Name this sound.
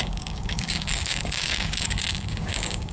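fishing reel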